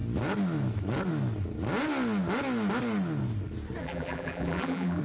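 1000cc Suzuki motorcycle engine idling, then revved with a series of quick throttle blips from under half a second in, the pitch shooting up and falling back each time, with one more blip near the end.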